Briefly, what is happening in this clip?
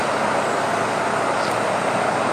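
Engine of a work truck running steadily.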